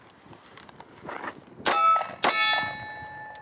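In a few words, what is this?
pistol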